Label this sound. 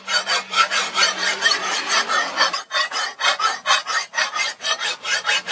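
file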